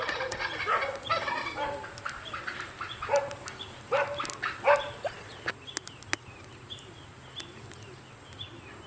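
Farm fowl calling: a noisy flurry of short honking, squawking calls that thins out after about five seconds, followed by small high chirps. A steady high hiss runs underneath.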